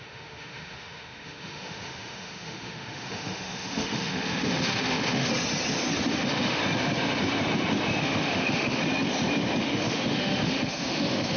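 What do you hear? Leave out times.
Intercity train hauled by an Adtranz diesel-electric locomotive passing close by.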